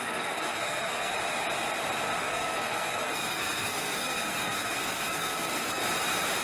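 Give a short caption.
F-35B jet engine running with a steady high whine over a rushing roar.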